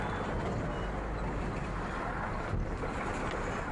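Steady low rumble and road noise of a vehicle on the move, with a couple of light knocks about three seconds in.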